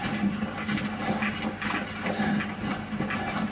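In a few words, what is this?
panting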